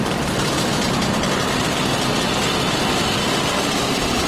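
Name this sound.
moped engine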